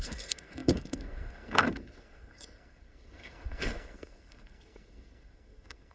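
A few knocks and thuds from a fish and tackle being handled on the deck of a plastic fishing kayak, clustered in the first two seconds. A short rushing noise follows about four seconds in.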